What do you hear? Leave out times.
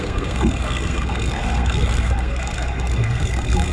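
Sportfishing boat's engine running with a steady low drone and a faint high whine, over a general haze of wind and water noise, with a few light knocks scattered through.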